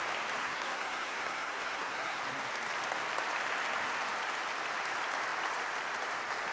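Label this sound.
applause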